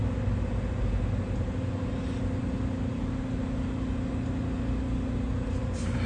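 A steady mechanical hum with a constant low tone, from the car with its systems powered up.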